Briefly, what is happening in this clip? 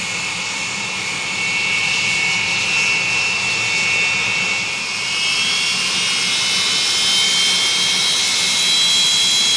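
Aermacchi MB-339 jet trainers' Rolls-Royce Viper turbojets running as the jets taxi past: a loud, steady high whine over a hissing rush.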